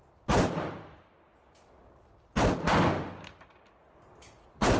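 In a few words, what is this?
rifle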